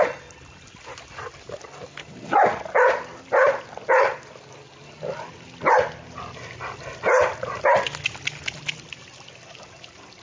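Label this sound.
dog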